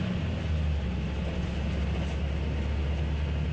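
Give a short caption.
Cabin noise aboard a moving MAN NG272 articulated city bus.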